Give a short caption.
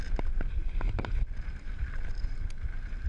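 Mountain bike ridden fast down a dirt forest trail, heard from a camera on the bike: low wind rumble on the microphone, with frequent sharp clicks and rattles as the bike jolts over bumps, over a steady faint high buzz.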